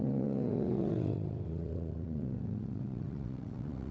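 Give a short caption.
An airplane taking off.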